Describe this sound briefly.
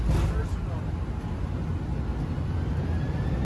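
Jet airliner's landing rollout heard from the cockpit.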